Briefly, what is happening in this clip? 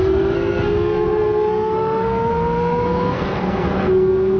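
Race motorcycle engine accelerating hard through the gears.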